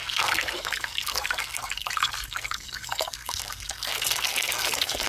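Splashing, trickling water, louder at first, easing off in the middle and building again near the end.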